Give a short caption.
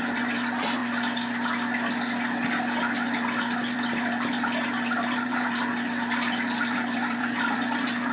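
A steady low hum with an even hiss over it, unchanging throughout, with a few faint scattered ticks.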